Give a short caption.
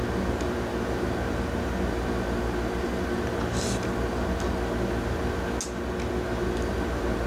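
Steady low machine hum in the room.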